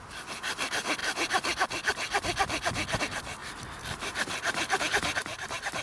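Small folding saw blade of a Swiss Army pocket knife cutting through a wet branch with quick, even back-and-forth strokes, about five a second, a steady rasping of teeth in wood that starts just after the beginning.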